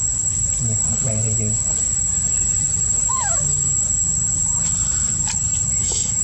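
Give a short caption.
Insects trilling steadily at a high, unchanging pitch, with a faint low hum underneath and a few soft chirps and clicks.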